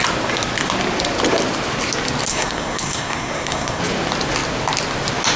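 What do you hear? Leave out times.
Clear adhesive tape pulled off its roll and pressed around a small rolled paper tube: a run of small crinkles and clicks, with a few louder rips of tape.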